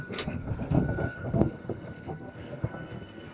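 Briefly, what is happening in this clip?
Panorama ride train running along its elevated track: a steady high whine.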